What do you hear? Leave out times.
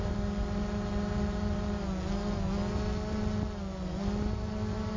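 Camera drone's motors and propellers humming steadily.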